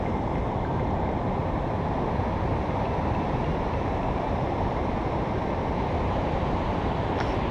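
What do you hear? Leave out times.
Glacial meltwater stream rushing loudly and steadily over rocks.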